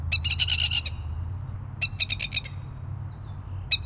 Masked Lapwing #1
Two adult Masked Lapwings protecting their chick hidden in the grass. Recorded on a Marantz PMD 661, 25 August 2021, with a Rode NT4.